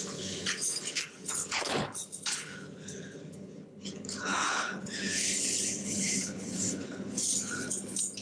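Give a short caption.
Birds chirping and trilling over a steady outdoor hiss.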